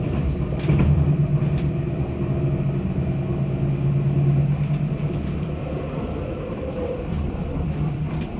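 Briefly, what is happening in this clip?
Tram running at speed, heard from inside the car: a steady low rumble of motors and wheels on the rails, with a few short clicks and rattles.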